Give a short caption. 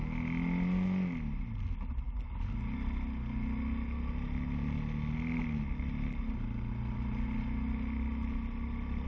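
Road traffic: cars and vans drive close past, their engine notes rising and falling as each goes by, over a steady low rumble.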